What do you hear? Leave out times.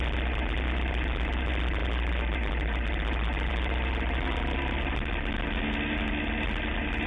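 Sportbike engine running on a racetrack, its pitch rising and falling with the throttle, under a constant heavy rush of wind on the camera.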